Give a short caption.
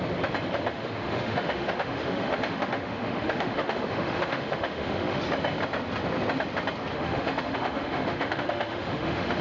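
KiwiRail DL class diesel-electric locomotive passing with a log train.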